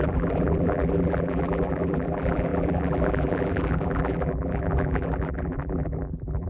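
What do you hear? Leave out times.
Wind buffeting the microphone.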